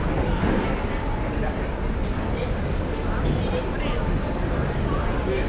Amsterdam Airport Schiphol, Netherlands - cafe bar
October 2014